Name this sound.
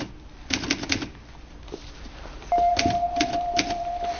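typewriter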